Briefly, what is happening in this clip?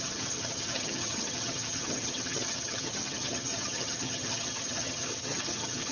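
Old top-loading washing machine filling its empty tub: a stream of water pours from the fill inlet and splashes into the basket with a steady rush. A steady low hum runs underneath.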